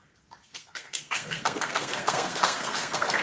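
Audience applause, starting as scattered claps and building into a dense round of clapping about a second in.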